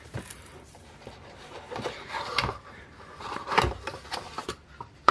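Paper and card rustling and sliding as a 6x8 ring-bound mini album is unwrapped from its paper band and opened, with scattered taps and clicks of the album being handled. The sharpest tap comes about four and a half seconds in.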